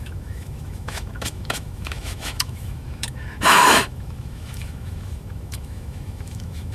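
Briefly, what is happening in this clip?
Pomegranate seeds being pried from the rind by hand and falling into a bowl.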